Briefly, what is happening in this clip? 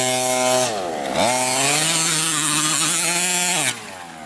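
Two-stroke petrol engine of a large-scale MCD RC car with a Beetle body, revved up and down in repeated bursts. Its pitch rises and falls many times, and it drops back to a quieter idle between throttle bursts.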